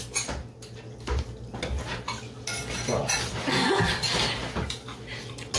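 Cutlery clinking against plates and bowls during a meal, in scattered light clicks, with a brief louder noise about three and a half seconds in.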